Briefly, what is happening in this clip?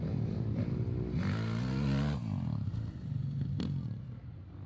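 Enduro dirt bikes racing on a dirt course, their engines revving up and down in pitch as they ride past, louder and quieter in turn.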